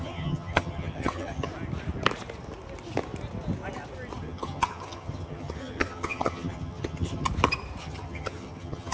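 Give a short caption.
Pickleball paddles striking a hollow plastic ball, sharp pops at irregular intervals with ball bounces among them, over distant voices.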